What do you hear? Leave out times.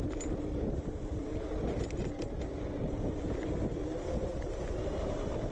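Electric scooter hub motors whining while riding, the pitch rising and falling with speed, over heavy wind rumble on the microphone.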